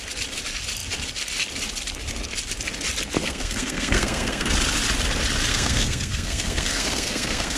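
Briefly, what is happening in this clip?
Full-suspension mountain bike descending a dirt trail at speed.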